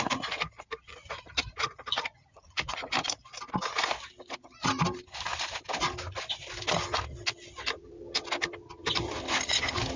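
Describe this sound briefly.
Metal clinks, knocks and scrapes in irregular bursts: a pry bar working at a driver-side CV axle that is seized in the transmission.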